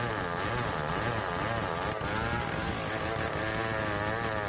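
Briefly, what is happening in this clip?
Old two-stroke chainsaw running hard under load, ripping lengthwise through a log of hard marsawa batu wood. The engine note wavers up and down continuously as the chain works through the cut.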